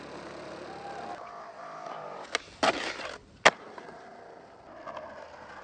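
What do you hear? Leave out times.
Skateboard wheels rolling on concrete, broken by sharp cracks of tail pops and landings.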